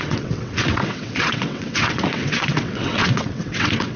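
Footsteps on a forest path of dead leaves and bark chips, walking at a steady pace of about two steps a second.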